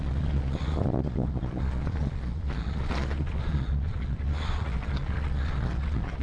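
Mountain bike ridden fast down a rough enduro race stage: wind buffets the microphone in a steady low rumble while the tyres and bike clatter over the ground in many short knocks. A few brief high-pitched squeals come through, about a second in and again near the middle.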